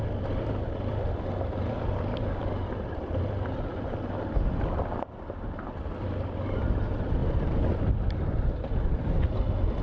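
Motorcycle being ridden along a gravel road: steady engine and tyre noise, with wind buffeting the helmet-mounted microphone. The sound drops sharply for a moment about halfway through.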